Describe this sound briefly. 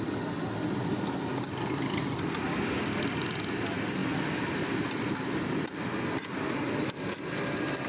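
French fries deep-frying in wire baskets in large pots of hot oil: a steady, dense sizzle, with street traffic and voices in the background and a few sharp clicks of metal against metal.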